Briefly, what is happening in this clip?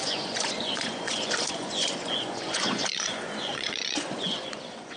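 Garganey calling.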